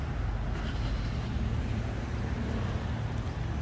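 Steady city street traffic noise from cars on the road.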